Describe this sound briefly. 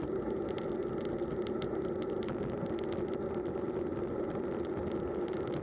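Steady wind and road rumble from a camera riding on a road bike at about 31 km/h, with a constant hum running underneath.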